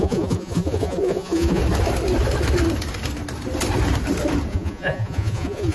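Homing pigeons cooing in a small wooden loft, low wavering calls, with a single sharp click about three and a half seconds in.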